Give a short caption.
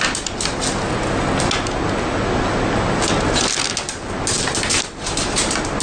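Crumpled brown paper bags crinkling and rustling in irregular bursts as a cat moves around on them inside a cardboard box.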